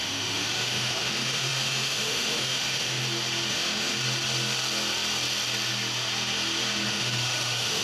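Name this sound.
truck engine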